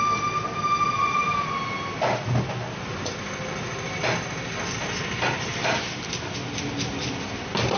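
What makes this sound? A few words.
chopping block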